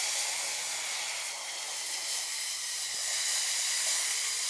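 Loud, steady hiss and sizzle as rasam liquid is poured into a steel pan of hot tempering oil with mustard seeds, curry leaves and a dried red chilli. This 'sarr' sound on pouring is, by the cook's account, the sign that the rasam will turn out well.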